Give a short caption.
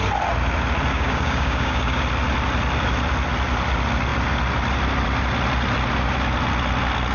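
Volvo BM tractor diesel engines running steadily under load while ploughing, a deep continuous engine drone that shifts briefly in pitch a few times.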